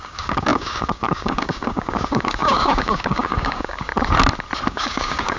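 Footsteps crunching and rustling through a thick layer of fallen leaves on the forest floor, a quick, irregular crackle of many small clicks, with one heavier thump about four seconds in.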